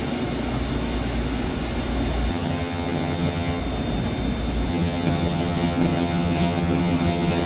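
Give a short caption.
A SEPTA Route 101 Kawasaki light-rail trolley pulls away from a stop and picks up speed, heard from inside the car.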